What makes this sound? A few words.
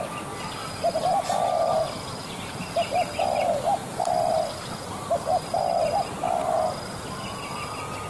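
dove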